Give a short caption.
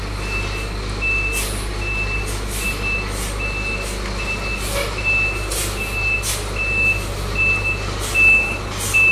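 Cab noise of a Mercedes-Benz city bus running.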